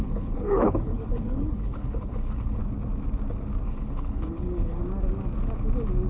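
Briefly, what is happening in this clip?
Steady low rumble of a car driving on a wet street, engine and tyre noise heard from inside the cabin.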